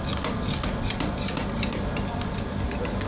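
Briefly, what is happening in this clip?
Metal spatulas chopping and scraping on a steel ice-cream freezing plate: fast, dense clacking of the blade edges against the metal as the freezing mix is chopped and spread.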